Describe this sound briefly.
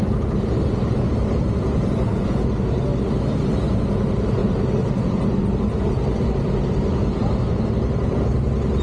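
Honda Africa Twin CRF1100's parallel-twin engine running steadily at low speed as the bike rolls along, an even low rumble with no revving.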